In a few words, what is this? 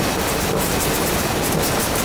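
pencil on paper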